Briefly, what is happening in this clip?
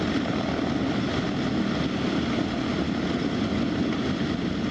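Martin Mars flying boat's four Wright R-3350 eighteen-cylinder radial engines and propellers running as it taxis on the water, a low, even drone that holds steady throughout.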